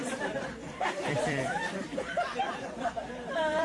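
A live audience's many voices chattering and laughing together, a crowd reaction to a joke.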